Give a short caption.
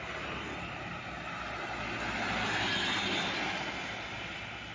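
Road traffic passing close by.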